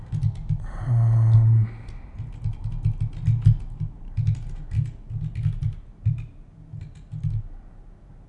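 Typing on a computer keyboard in irregular runs of key clicks that thin out toward the end. About half a second in, a short hummed 'mm' from the typist, falling slightly in pitch.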